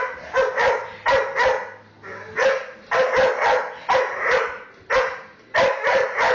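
Staffordshire bull terrier barking rapidly and repeatedly, in quick volleys of two to four sharp barks with short pauses between them: agitated barking at a vacuum cleaner.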